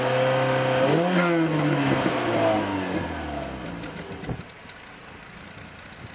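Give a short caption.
Renault Clio Sport's 2.0-litre four-cylinder engine, heard at the exhaust with the car standing still: idling.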